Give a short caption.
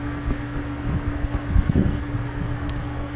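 Steady whir of a computer fan with a low hum, and a few faint clicks scattered through it.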